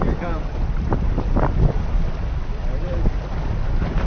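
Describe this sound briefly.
Wind buffeting the microphone over the rush of water along a sailboat's hull under way.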